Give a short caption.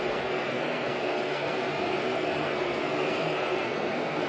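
Motorcycle engines held at high revs as the bikes circle inside a steel-mesh globe of death, making one loud, unbroken drone.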